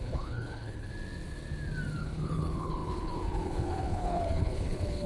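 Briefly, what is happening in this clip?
Emergency siren on a slow wail.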